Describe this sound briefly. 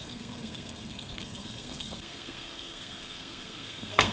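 Wontons frying in hot oil, a steady sizzling hiss.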